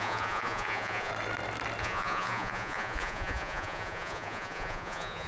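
Audience applauding, with several sharp, close claps standing out over the first three seconds before the applause thins and dies down.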